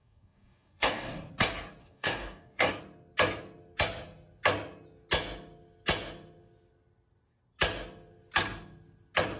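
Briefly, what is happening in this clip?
Hammer blows on the steel steering knuckle of a 2002 Ford Expedition, struck to shock the upper ball joint's tapered stud loose.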